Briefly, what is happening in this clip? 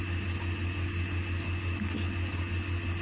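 A few faint, scattered clicks of a computer mouse over a steady low electrical hum with a faint higher tone.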